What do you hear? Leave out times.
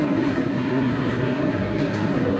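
Steady mechanical hum and hiss of running room equipment, unbroken throughout.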